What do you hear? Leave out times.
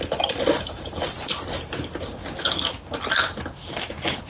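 A person chewing loaded tortilla-chip nachos in close-up: irregular crisp crunches and wet chewing.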